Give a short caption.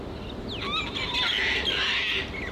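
A flock of sulphur-crested cockatoos screeching.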